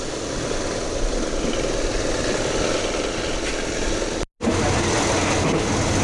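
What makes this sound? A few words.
train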